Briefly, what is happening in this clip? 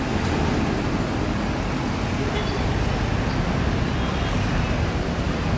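City street ambience: steady road traffic noise from passing cars and buses, with people's voices in the background.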